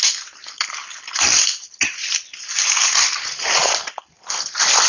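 Macaque biting and chewing crunchy food, a series of crisp crunches about one a second.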